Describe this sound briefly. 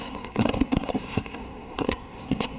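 Computer mouse clicks and keyboard keystrokes: short, sharp clicks at irregular spacing.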